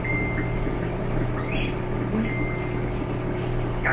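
Steady low hum under even background noise, with a couple of short, faint high tones.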